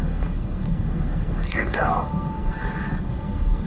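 A man whispering briefly around the middle, over a steady low rumble, with a thin steady tone held through the second half.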